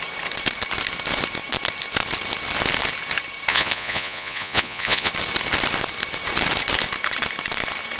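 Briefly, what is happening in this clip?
Hands fitting an AR XA turntable's sprung metal subchassis into its wooden plinth while the new suspension springs go in: scattered small clicks and knocks of metal parts, with paper crinkling.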